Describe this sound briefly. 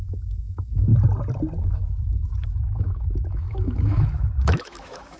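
Muffled underwater rumble and water sloshing, with scattered clicks, picked up by a phone's microphone sealed inside a waterproof diving case under the sea.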